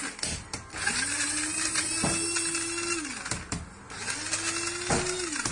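Small electric chopper grinding peeled garlic cloves into a paste, run in pulses: the motor whine rises as it spins up and drops away each time it is released, once just after the start, then a longer run of about two seconds and a shorter one near the end.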